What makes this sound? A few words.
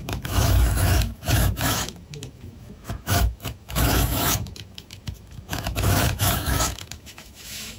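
leather edger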